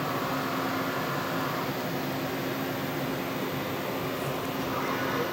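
Steady machine hum with a low drone, like equipment fans or ventilation running.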